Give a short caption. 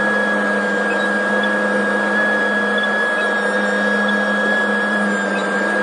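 John Deere tractor running steadily under way, heard from inside the closed cab: an even engine drone with a steady high whine over it.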